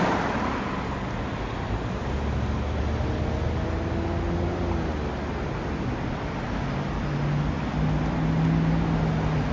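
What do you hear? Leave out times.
Road traffic at a city street junction: vehicle engines running and pulling away under a steady wash of traffic noise.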